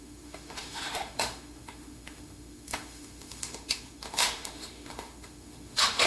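Scattered light clicks and crinkles of plastic deli cups being handled, with a louder pair of snaps near the end as a cup's plastic lid is pried off. A faint steady hum runs underneath.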